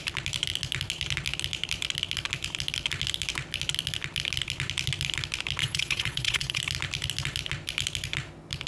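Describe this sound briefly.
Fast, continuous typing on an Adamas by RAE custom mechanical keyboard: stock V2u switches in an aluminium plate, gasket/top-mount, no foam, with GMK Serika ABS keycaps.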